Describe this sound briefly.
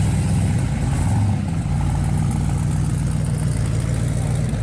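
1969 Chevrolet Chevelle SS V8 rolling slowly past at low revs.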